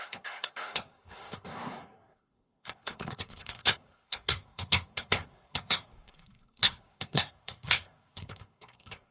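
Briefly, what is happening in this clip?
Small magnetic balls clicking and snapping together in irregular clusters of sharp clicks as strips of them are laid down and stacked into layers.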